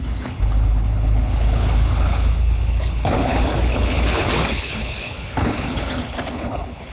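Wind rumbling on the microphone, with a mountain bike's tyres rolling and crunching over a dirt trail as the rider passes, a burst of noise starting sharply about three seconds in and lasting about a second, then a short click.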